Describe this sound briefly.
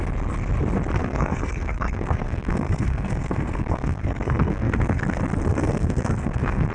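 Steady rush of wind buffeting the microphone over the road noise of a moving car.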